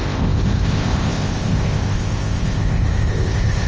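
Road traffic passing: engine hum and tyre noise, building louder near the end as a vehicle approaches.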